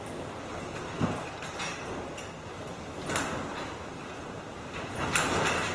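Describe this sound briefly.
Storm-force wind gusts buffeting the shop, its sectional garage doors rattling and banging in their tracks.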